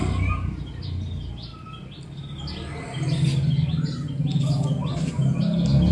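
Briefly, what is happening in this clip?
Passing road traffic.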